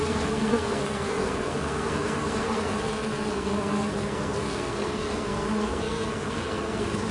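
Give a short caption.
Many honeybees buzzing at the hive entrance as foragers fly in and out, a steady hum of several overlapping pitches.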